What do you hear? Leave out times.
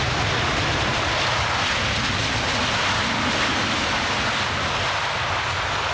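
Boeing 737-800's CFM56-7B jet engines running loud on the landing rollout, ground spoilers up.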